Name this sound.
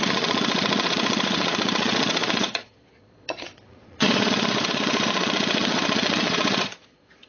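impact wrench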